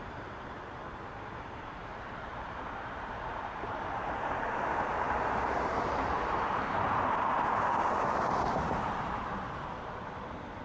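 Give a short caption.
Street traffic with two vehicles passing close by, each swelling up and fading away.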